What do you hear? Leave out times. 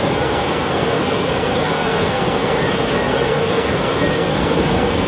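Jet airliner engines running steadily at low power, a dense rushing noise with several whining tones on top.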